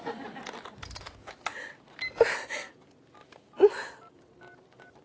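A woman grunting and gasping as she strains under a heavy weight, followed by a string of about six short beeps from a telephone keypad as a number is dialed.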